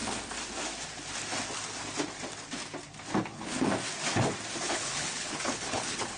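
Plastic bag crinkling and rustling as it is handled, with several sharper crackles.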